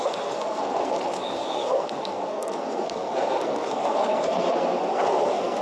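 Water lapping and gurgling against a kayak hull in a steady wash, with a few faint, scattered clicks.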